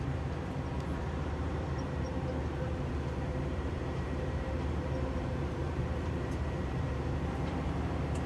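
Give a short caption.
Engine of a self-propelled farm machine heard from inside the cab, a steady low drone.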